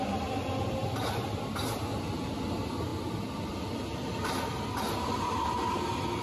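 Berlin S-Bahn electric train running past at close range: a steady rumble of wheels on rail with several sharp clacks over the rail joints. A thin whine rises briefly about five and a half seconds in.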